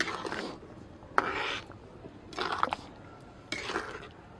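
A spoon stirring thick gravy in a cooking pot, with four scraping strokes about a second apart.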